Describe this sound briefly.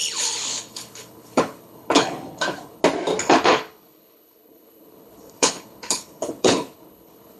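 Kitchen clatter: a string of sharp knocks and clinks of cookware and cupboards being handled, over a low steady hum.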